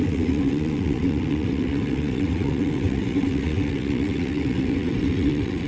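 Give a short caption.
Rice combine harvester engine running steadily as the machine drives and cuts through the paddy.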